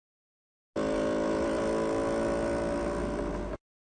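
Vespa scooter's small engine running steadily as the scooter pulls away. The sound starts abruptly about a second in and cuts off abruptly near the end.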